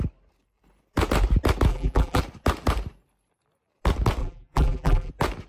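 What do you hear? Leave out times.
Rapid handgun fire in strings of several quick shots, with short pauses between strings, as a shooter engages targets during a timed practical shooting stage.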